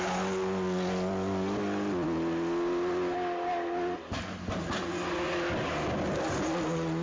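Alpine A110 RGT rally car's turbocharged four-cylinder engine running hard at high revs. The pitch holds steady, steps up about one and a half seconds in, drops out briefly about three and a half seconds in on a lift or gear change, then comes back and climbs again near the end.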